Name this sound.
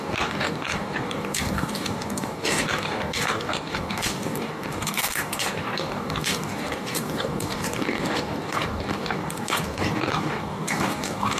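chewing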